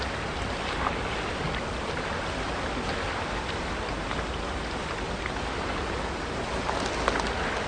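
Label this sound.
wind and water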